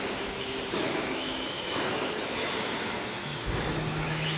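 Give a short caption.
Team Losi Racing TLR 22 electric 1/10 buggy and short course trucks running laps on an indoor off-road track: electric motor whine rising and falling with the throttle, over tyre and chassis noise.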